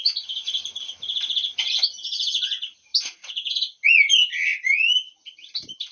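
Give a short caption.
Blackbirds and other songbirds singing together: a busy mix of warbled, gliding phrases and many short, high chirps that overlap without a break.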